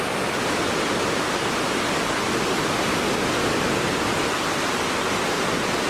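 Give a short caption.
Itaipu Dam's spillway discharging: white water rushing down the concrete chute in a steady, loud, unbroken roar.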